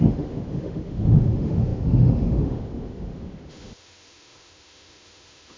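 Thunder rumbling in several heavy rolls, cutting off suddenly about three and a half seconds in. A faint, steady hiss of falling rain starts just before the cut and carries on.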